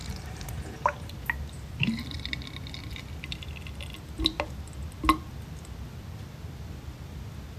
Sound effects > Objects / House appliances
Sink Faucet Water Run 1
Bathroom sink faucet turned on and off, with water draining
drain, faucet, sink, water